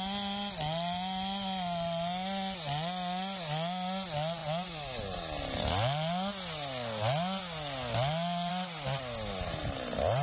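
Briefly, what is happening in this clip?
Stihl two-stroke chainsaw running at high revs throughout.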